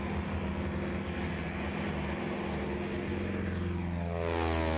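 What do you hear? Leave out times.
Boeing Stearman PT-17's seven-cylinder Continental R-670 radial engine running steadily at high power during the biplane's takeoff roll on grass.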